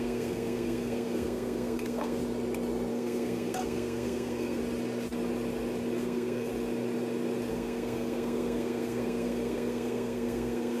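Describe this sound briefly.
A steady electric motor hum, with faint cooking noise from the pot and a few light clicks.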